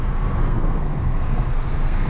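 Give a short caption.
BMW's engine and tyre and wind noise at track speed, heard from inside the cabin. The engine note shifts up and down as the car accelerates and slows for corners.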